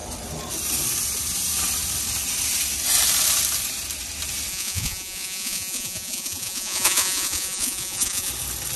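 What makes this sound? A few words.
sizzling meat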